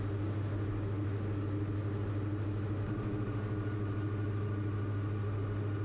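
The Diamond DA42's twin turbo-diesel engines and propellers running steadily in flight, heard inside the cockpit as a constant low hum.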